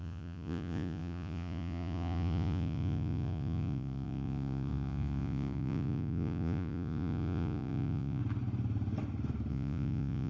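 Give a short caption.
Yamaha Raptor 660 quad's single-cylinder four-stroke engine running as it is ridden.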